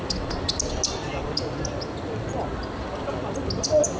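Players' shoes squeaking and tapping and the ball being struck on a hard court surface during a small-sided football game. The sharp sounds are scattered, with the loudest about a second in and just before the end, over a background of voices.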